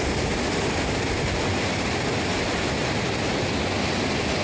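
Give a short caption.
River water running fast and steadily over a cascade.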